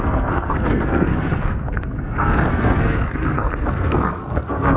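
Turbulent whitewater churning over the microphone underwater: a loud, rushing rumble full of crackling bubbles that cuts off abruptly near the end.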